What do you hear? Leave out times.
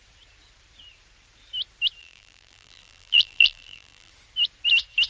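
Rain quail calling.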